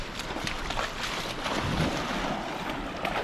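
Water splashing and swishing around the legs of people wading through a river.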